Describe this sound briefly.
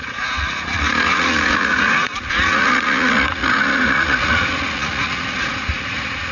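Dirt bike engine heard on board, revving up and down repeatedly as the rider works the throttle around the track, with wind rumbling on the microphone and short low thumps from bumps.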